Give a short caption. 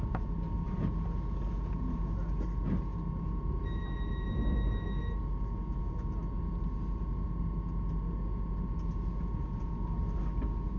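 Inside a standing Stadler DOSTO double-decker electric train: a steady high whine from its onboard electrical equipment over a low rumble.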